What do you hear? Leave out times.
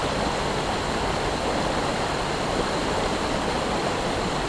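River water rushing steadily past, a constant even hiss of flowing current.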